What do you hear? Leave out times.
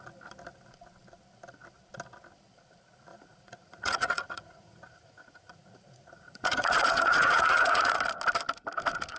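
Muffled underwater sound from an action camera's waterproof housing hanging on a fishing line: a faint steady hum with scattered scrapes and knocks.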